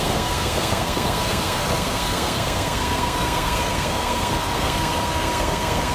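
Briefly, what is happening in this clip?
Model flying wing's motor and propeller heard from the aircraft itself: a steady whine over wind rush.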